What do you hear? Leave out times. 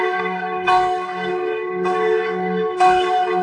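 Church bells ringing up close in the belfry. The clappers strike in an even, rapid succession, and each stroke rings on over a steady low hum from the bells.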